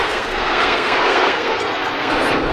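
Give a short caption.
Formation of Canadair CT-114 Tutor jets flying overhead, their single turbojet engines making a steady, rushing jet noise.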